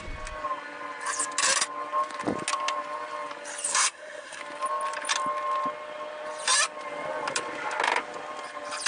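Work noises on a wooden lumber frame: about six brief rasping, scraping bursts, with the loudest cluster near the end, over a faint steady hum of a few fixed tones.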